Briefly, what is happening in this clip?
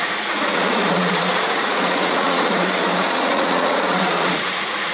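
Metal lathe turning a hardened steel steering worm shaft with a carbide tool.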